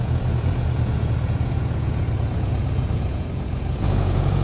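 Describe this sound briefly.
A Mahindra Shaktimaan 614 tractor's diesel engine running steadily as it pulls a rotavator through flooded paddy mud.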